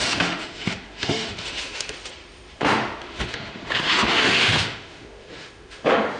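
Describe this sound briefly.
Cardboard packing being pulled and pried out of a stapled shipping box with a screwdriver: irregular scraping, rustling and tearing of cardboard.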